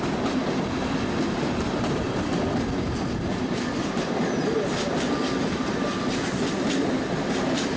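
1980s Comeng suburban electric train running past, its wheels clicking over rail joints in an uneven series over a steady rumble.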